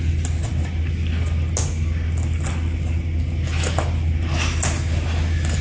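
A few sharp clicks as plastic push pins are handled and pressed into a fabric-covered board, the loudest near the end, over a steady low hum.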